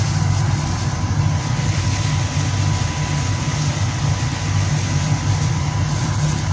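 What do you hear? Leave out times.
A steady low machine hum with a thin steady high tone running through it, unchanging throughout, with a few faint ticks.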